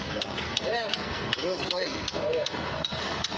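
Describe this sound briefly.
Hammer blows on steel at the worn wear plate of a concrete pump's S-valve, as its fixing screws are knocked loose.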